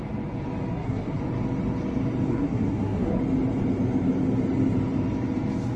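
A steady machine hum with a low drone, swelling slightly in the middle.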